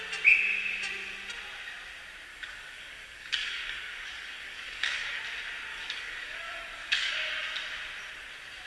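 Ice hockey play in an indoor rink: five sharp knocks, the first the loudest, about every two seconds, each ringing on in the arena's echo, as pucks and sticks strike the ice and boards, over a steady hiss.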